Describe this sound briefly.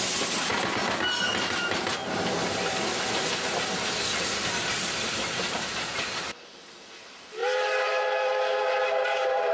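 A steam locomotive runs past close by with a noisy hiss and rattle that grows louder as it nears.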